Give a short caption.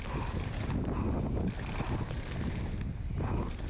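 Wind rushing over the microphone of a downhill mountain bike riding down a trail, with the bike rattling and knocking over bumps.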